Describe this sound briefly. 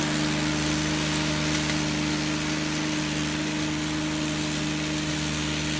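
McConnel Robocut remote-controlled tracked flail mower running steadily under load, its engine and spinning flail head making a continuous drone. It fades a little as the machine moves off.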